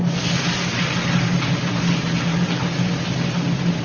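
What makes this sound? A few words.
frying food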